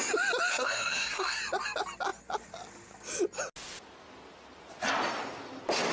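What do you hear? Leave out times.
A crash and splash as people and a collapsing wooden table bridge drop into a swimming pool.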